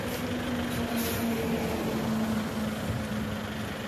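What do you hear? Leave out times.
Vehicle engine and road noise on a highway.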